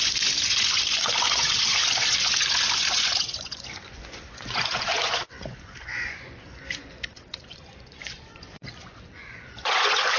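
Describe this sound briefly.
Water pouring and splashing as cut sardines are scrubbed and rinsed by hand.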